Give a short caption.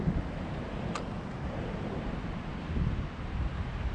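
Steady rush of churning water pouring out below a spillway, with wind buffeting the microphone.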